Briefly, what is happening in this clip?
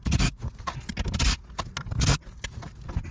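Hand tools clanking and scraping on the truck's metal.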